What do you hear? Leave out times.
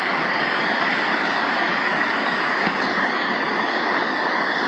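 A shallow mountain creek running over rocks, a steady, even flowing-water sound.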